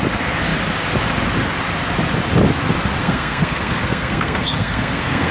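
JCB 3DX backhoe loader's diesel engine running steadily while the backhoe arm digs, a low rumble that briefly swells louder about two and a half seconds in.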